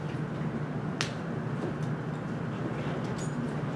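Room tone with a steady low hum, a single sharp click a little over a second in, and a few faint ticks.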